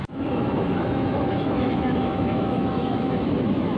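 Steady rumble of road traffic, with a thin steady whine that starts about half a second in and stops near the end. A brief sharp gap in the sound comes just after the start.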